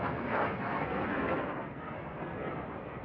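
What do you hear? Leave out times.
Fighter jet's engines during a low pass.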